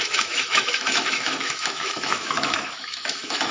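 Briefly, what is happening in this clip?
Slotted spatula stirring and scraping wet spinach and potato curry in an aluminium pot: repeated wet scrapes and knocks against the metal.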